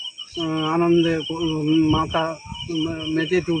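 Night insects, cricket-like, keep up a steady high pulsing chirp under a man's voice speaking in short phrases.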